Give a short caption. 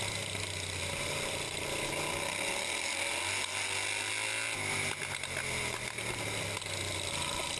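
Racing kart's small engine running hard, heard from the driver's seat.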